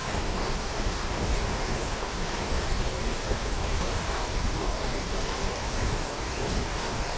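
Small waterfall cascading down bare granite into a creek pool: a steady, even rush of water.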